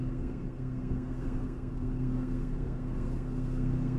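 Kawasaki Ninja 650 parallel-twin engine running at a steady speed under wind rush, heard from a helmet chin-mounted camera while riding: an even drone.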